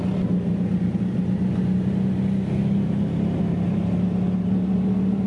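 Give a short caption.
Steady engine drone and road noise heard from inside a moving vehicle in city traffic.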